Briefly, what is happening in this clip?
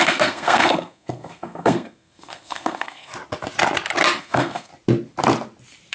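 Cardboard box and plastic blister tray rustling, crinkling and clicking in the hands as a die-cast toy van is worked out of its packaging. The noise comes in irregular handling bursts.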